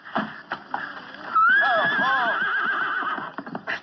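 A horse whinnying from a film soundtrack: a few short knocks, then about one and a half seconds in one long quavering whinny that wavers down in pitch for over a second.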